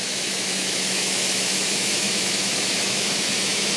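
Rain Bird 5000 rotor sprinkler spraying its water stream: a steady hiss that grows louder over the first second as the head turns its stream to the right, then holds steady. A steady low hum runs underneath.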